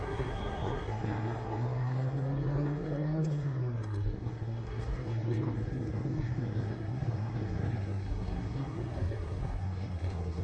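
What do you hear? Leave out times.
Slingshot ride's machinery humming steadily as the capsule is lowered back to the platform.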